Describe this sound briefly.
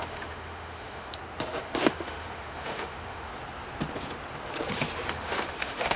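A knife slitting the packing tape on a small cardboard box, with irregular scraping, short tearing sounds and the box being handled.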